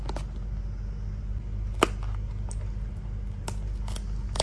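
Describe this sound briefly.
Unboxing handling noise: a paperboard toy box and a clear plastic bag being handled, crinkled and cut with small scissors, giving an irregular run of sharp clicks, crackles and snips over a steady low hum.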